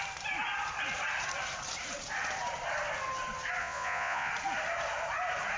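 Hunting dogs barking repeatedly in short calls a fraction of a second apart, during a chase after a wild boar.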